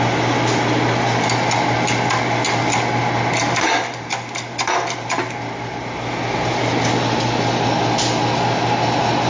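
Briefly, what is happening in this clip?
A press motor runs with a steady hum while it pushes the old bearing out of a Ford 7000 water pump housing, with scattered metallic clinks and knocks as the housing shifts under the ram.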